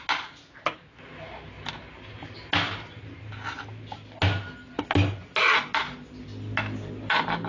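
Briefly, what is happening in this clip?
Kitchen knife slicing garlic cloves on a bamboo cutting board.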